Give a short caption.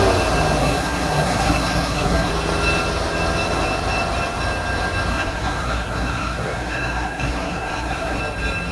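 Passenger train running past and moving away on the rails.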